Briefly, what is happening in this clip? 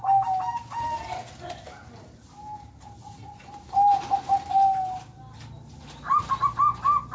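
Zebra doves (perkutut) cooing: several phrases of quick staccato notes, each phrase a run of short, clear coos.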